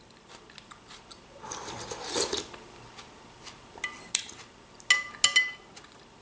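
Metal spoon clinking against a glass soup bowl of broth: a few sharp clinks with a brief ring, two of them close together just past the middle. A short noisy scrape of the spoon comes about one and a half seconds in.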